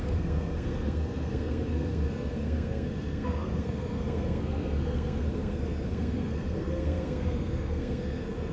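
Steady low road and engine rumble heard from inside a moving vehicle driving through city streets.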